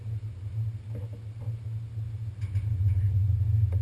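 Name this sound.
ferry engine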